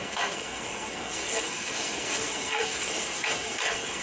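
Meat frying in a pan on an induction cooker, a steady sizzle, with a spatula knocking against the pan a few times as it is stirred.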